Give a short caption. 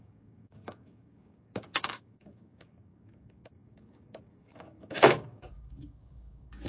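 Pliers clicking and scraping on a #40 steel roller chain as its master link clip is pried off, with metal links clinking.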